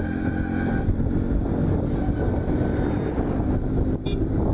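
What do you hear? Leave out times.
Yamaha RX100's two-stroke single-cylinder engine running on the move, mixed with wind and road noise.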